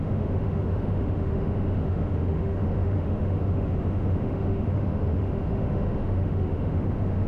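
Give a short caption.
Steady cockpit noise inside a Cessna Citation CJ3+ twin-engine business jet: an even rush of engine and airflow noise with a constant low hum, unchanging throughout.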